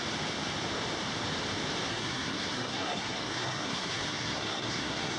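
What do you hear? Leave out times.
Flood-swollen river cascading through a rocky gorge.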